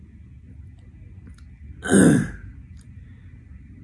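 A man sighing: one short, loud breath out about two seconds in, falling in pitch, with a few faint clicks around it.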